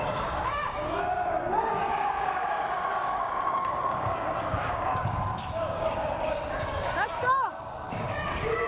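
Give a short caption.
A basketball bouncing on a hardwood gym floor amid continuous overlapping chatter from spectators and players in a large gymnasium.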